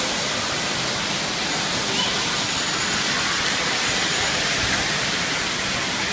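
Steady, even rushing background noise of an airport terminal hall, with nothing standing out.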